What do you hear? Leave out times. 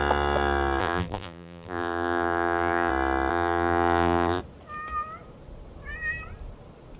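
Cattle mooing.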